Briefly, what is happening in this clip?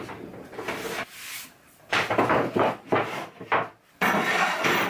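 Pallet-wood slats clattering and knocking against one another and the wooden workbench top as they are set down and shuffled.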